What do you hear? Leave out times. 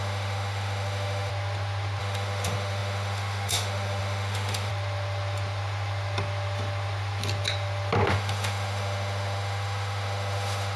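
Irregular metal clicks, taps and clinks of hand tools and parts as a universal joint is reassembled on a Land Rover Series front half shaft and its circlips are fitted.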